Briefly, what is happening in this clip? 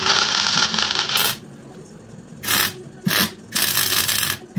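MIG welder tack-welding a steel angle frame and mesh grille: a string of about ten short crackling arc bursts of differing lengths.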